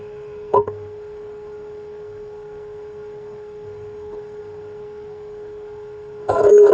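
Home-built CNC milling machine standing idle with a faint, steady electrical whine at one pitch, and a single sharp click about a second in. Near the end a much louder machine noise starts.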